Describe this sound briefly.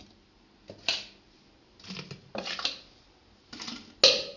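Stainless steel pot and bowl clinking and scraping as green paste is scraped in.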